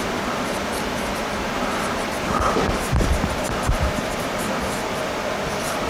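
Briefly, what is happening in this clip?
Dry-erase marker writing on a whiteboard: faint, intermittent squeaks and taps of the marker tip against the board, coming in scattered short strokes.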